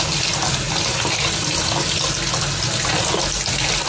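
Water running steadily from a kitchen tap while a piece of salt cod is rubbed clean of its scales by hand, with small scattered clicks and splashes.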